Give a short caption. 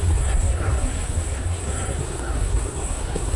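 Wind buffeting the microphone in uneven gusts.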